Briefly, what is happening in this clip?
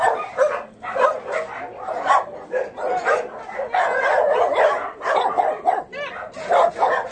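A chorus of many dogs barking and yipping at once in shelter kennels. The calls overlap without a break.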